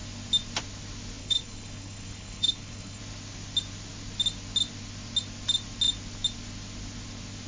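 Short, high-pitched key beeps from a Miniware DS213 handheld oscilloscope as its buttons are pressed, about a dozen at uneven intervals, some in quick pairs. A single sharp click comes about half a second in.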